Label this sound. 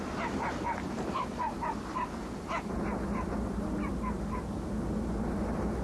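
animal calls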